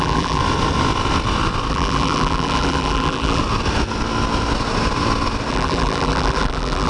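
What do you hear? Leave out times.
Motorcycle engine running steadily at cruising speed, with strong wind rush at the handlebar-mounted microphone.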